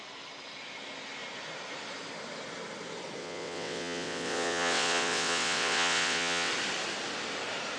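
Turbofan engines of an Airbus A320-family airliner rolling along the runway past the listener: a steady jet noise that swells to its loudest about four and a half seconds in, with a faint whine falling in pitch as it passes, then eases off.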